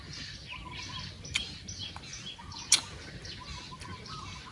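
Birds chirping steadily in the background, with two sharp clicks about one and a half and three seconds in, the second the louder.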